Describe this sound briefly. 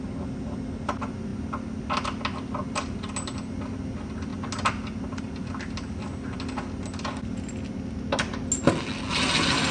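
Bolts, washers and nut plates clicking and clinking against a steel subframe as they are fitted by hand, over a steady low shop hum.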